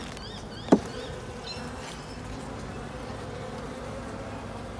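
Honeybees buzzing around an opened hive and the comb frame lifted from it, a steady hum. A single sharp click about a second in, and a repeated high chirp, about three a second, in the first second or so.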